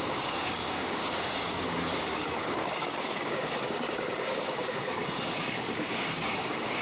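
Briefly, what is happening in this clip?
Container freight train approaching, growing steadily louder.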